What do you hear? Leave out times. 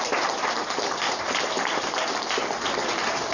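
Audience applauding: many hands clapping, starting suddenly and continuing evenly.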